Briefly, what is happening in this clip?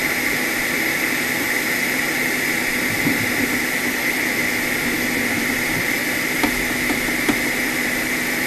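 Steady hiss and hum of a hot air rework station's airflow, with a constant whine over it. It opens with a brief, sharp spray hiss as alcohol is sprayed onto the hot board; a few faint ticks follow.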